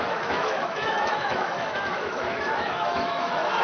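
Live sound of an open-air football match: scattered, distant shouts and calls of voices across the ground over an even background hiss. It grows a little louder near the end as an attack reaches the goal area.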